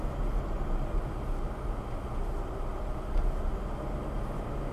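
Steady low rumble of a car driving, engine and tyre noise heard from inside the car.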